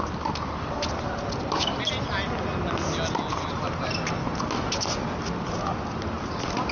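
Tennis ball struck by racket strings and bouncing on a hard court in a serve and rally, a sharp pock every second or so, the loudest about three and a half seconds in.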